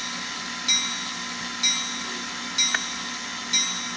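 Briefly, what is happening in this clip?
N scale diesel locomotive's DCC sound decoder, playing through its tiny speaker.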